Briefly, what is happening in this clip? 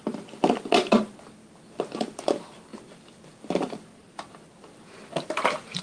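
Poodle puppy chewing and pawing an empty plastic water bottle.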